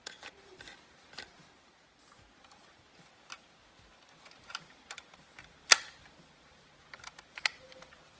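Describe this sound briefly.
Scattered small clicks and taps from handling the parts of a toy model ambulance.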